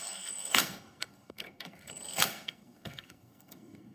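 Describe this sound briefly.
Cordless drill with a socket extension spinning a terminal bolt down on a hybrid battery pack in two short runs.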